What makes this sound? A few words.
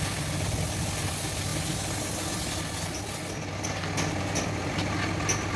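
spray gun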